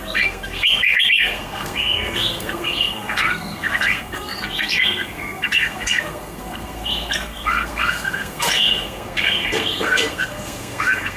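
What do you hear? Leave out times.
Caged pied red-whiskered bulbuls calling back and forth, a busy run of short chirps and harsh squawky calls.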